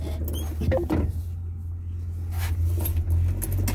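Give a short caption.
Inside a stationary car: a steady low engine hum, with a few sharp clicks and rattles.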